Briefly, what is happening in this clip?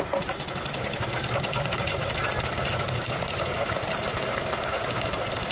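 Thick sauce simmering in an aluminium pot, with scattered pops and clicks, and a metal ladle stirring and knocking against the pot, over a steady low hum.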